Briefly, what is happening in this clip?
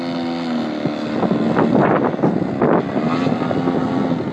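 Giant-scale RC aerobatic plane's engine and propeller running in flight, the throttle swinging up and down through 3D manoeuvres.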